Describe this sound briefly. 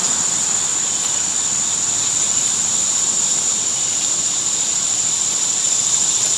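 A steady, high-pitched summer insect chorus holding one unbroken pitch throughout.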